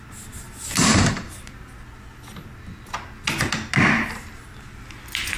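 Two sharp clunks about three seconds apart, with a few lighter clicks between, as the lawn mower's handle and its plastic clamp knob are handled and set in place.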